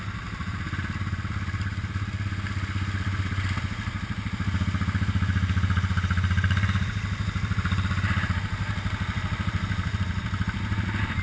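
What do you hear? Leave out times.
ATV engine idling with a steady low rumble that swells slightly now and then.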